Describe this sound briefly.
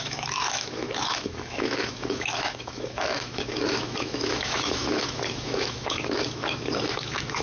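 Close-miked eating of a crispy battered onion ring: crunching bites and chewing, in an irregular run of crisp cracks.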